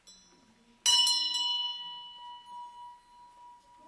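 A metal bell struck a few times in quick succession about a second in. Its ringing tone fades away over the next couple of seconds.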